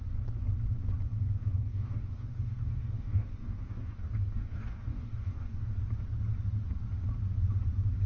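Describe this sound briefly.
Steady low rumble of a BMW 420 convertible driving with its top down: engine and road noise mixed with wind across the open cabin, the level rising and falling a little.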